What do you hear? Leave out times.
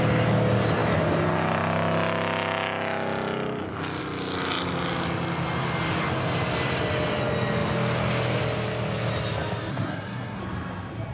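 V8 touring race car engines running hard on track, their pitch climbing under acceleration and dropping on lifts and gear changes, several times over.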